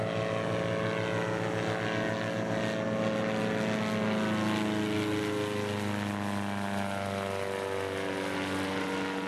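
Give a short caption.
Kolb Kolbra ultralight's engine and propeller drone as it flies overhead.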